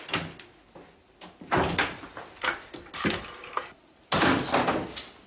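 Door noises: a few thuds and clunks, then a louder clatter about four seconds in as a door opens.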